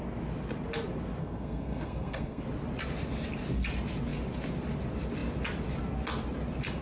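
Close-up eating sounds of a person eating kinilaw and rice by hand: scattered sharp clicks of mouth and fingers, roughly one every second, over a steady low hum, with a short low thump about three and a half seconds in.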